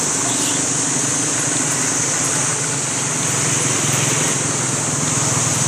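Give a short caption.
Steady outdoor background.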